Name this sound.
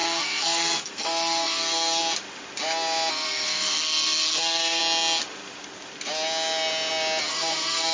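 electric motor tool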